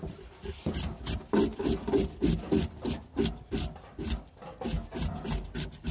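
Metal fish scaler scraping the scales off a large northern pike on a stainless steel sink drainboard, in quick repeated strokes of several a second.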